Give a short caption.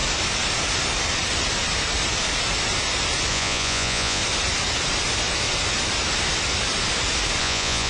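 A steady, even hiss with no distinct sounds standing out from it.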